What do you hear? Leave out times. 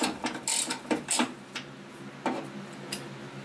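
Hand ratchet clicking in short, irregular bursts as bolts are worked out of a steel tractor seat pan, with pauses between the runs of strokes.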